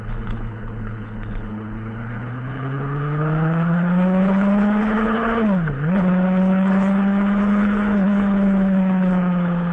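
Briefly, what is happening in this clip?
Yamaha motorcycle engine pulling under load on a climb, revs rising and holding.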